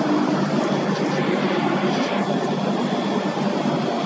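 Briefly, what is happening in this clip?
Steady rushing hum of a running laser tube-cutting machine and its fans, with a thin high steady whine over it.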